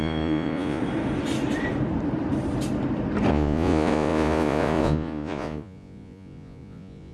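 Warsaw metro train standing at the platform with its doors open, its equipment running steadily, then a loud hiss of released air for about a second and a half. About five and a half seconds in this gives way to the quiet, low hum of an empty underground station.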